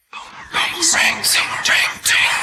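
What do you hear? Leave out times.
Isolated rock vocal track with the instruments removed.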